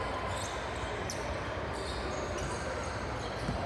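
Basketball game: a ball bouncing on the court over a steady background of game noise, with a few brief high-pitched squeaks.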